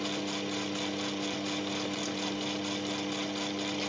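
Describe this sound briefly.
Sherline bench lathe running with a steady motor hum while a twist drill in the tailstock chuck drills into the spinning metal workpiece.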